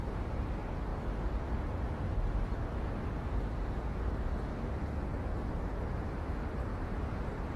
KPN office garden, Binckhorst, Den haag - kpn garden
quiet garden. Distant sounds of cars, trains, etc. footsteps. Soundfield Mic (ORTF decode from Bformat) Binckhorst Mapping Project